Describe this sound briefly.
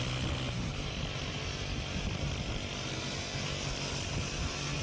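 Small motorcycle engine revving hard.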